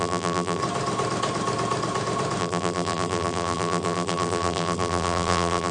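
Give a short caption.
CNY E900 portable embroidery machine stitching a design: the needle runs at a fast, even rhythm over a steady whine from the machine.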